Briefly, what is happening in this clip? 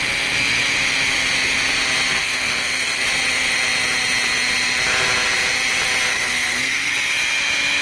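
Variable-speed Dremel rotary tool with a 90-degree right-angle attachment, spinning a plastic-rated cutting wheel at relatively low speed to cut a lengthwise slot in a molded plastic HVAC cover. It gives a loud, steady whine that starts up suddenly at the outset, its pitch sagging slightly now and then as the wheel bites into the plastic.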